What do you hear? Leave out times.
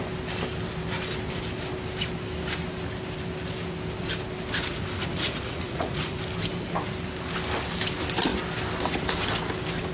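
A three-week-old Pembroke Welsh Corgi puppy's paws scrabbling and scraping on a fabric backdrop.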